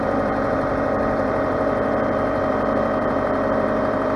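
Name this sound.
tractor engine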